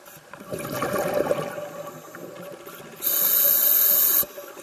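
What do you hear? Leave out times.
Scuba regulator breathing underwater: about three slow breath cycles, each a burst of rumbling exhaled bubbles and a separate hiss of inhalation through the regulator.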